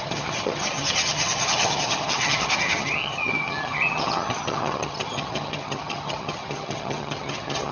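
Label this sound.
paintbrush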